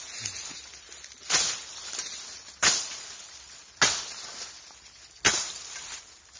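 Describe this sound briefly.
A sharpened shovel blade chopping through thick raspberry canes.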